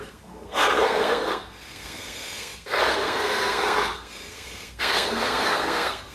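A man blowing up a latex balloon by mouth: three long puffs of breath into it, about two seconds apart, with quieter intakes of breath between.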